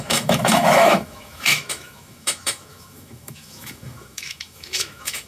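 Clicks and light rattles of a plastic screwdriver bit case being handled, with bits and a ratchet screwdriver lifted out of it. A brief rustle in the first second and a sharp click a little under two seconds in, then scattered faint clicks.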